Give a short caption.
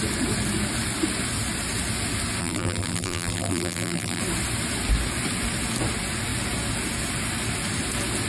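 Diced ham, garlic and vegetables sizzling in a nonstick frying pan, with a wooden spatula stirring them and now and then knocking against the pan.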